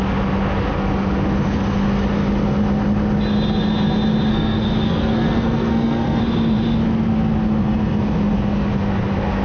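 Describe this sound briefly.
Yamaha R15M's 155 cc single-cylinder engine running under way.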